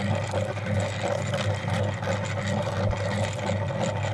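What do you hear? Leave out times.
Motor-driven meat grinder running steadily: a constant mechanical hum with small irregular ticks over it.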